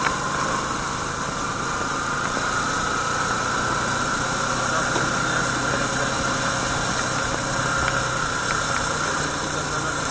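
Motorcycle engine running steadily while riding, with the hiss of tyres on a wet road.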